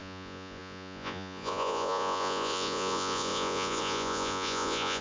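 A click, then a few seconds of water rushing out hard, which stops abruptly.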